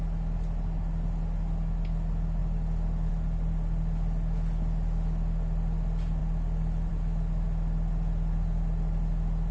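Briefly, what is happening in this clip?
Bus engine heard from inside a double-decker bus, idling with a steady low hum.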